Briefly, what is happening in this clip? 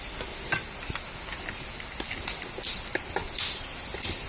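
Pickaxe digging into soil: irregular, scattered knocks and scrapes.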